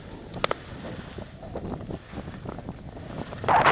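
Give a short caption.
Skis sliding and scraping over packed snow, with wind buffeting the microphone.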